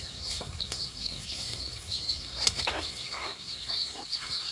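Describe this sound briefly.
A brood of young nati koli (country-breed) chicks peeping continuously, many high-pitched peeps overlapping, with the mother hen clucking now and then.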